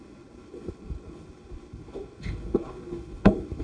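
Handling noise from a handheld microphone: scattered low thumps and a few sharp knocks, the loudest about three and a half seconds in.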